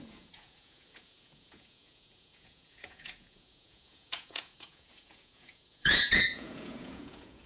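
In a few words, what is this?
dog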